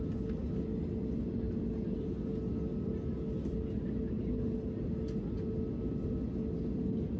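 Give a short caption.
Steady engine and airflow drone inside the cabin of an Airbus A320neo with CFM LEAP-1A engines, a low rushing noise carrying a steady hum.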